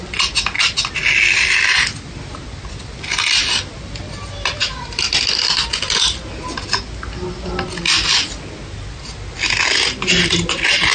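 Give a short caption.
Slate cubes being scraped and rubbed clean.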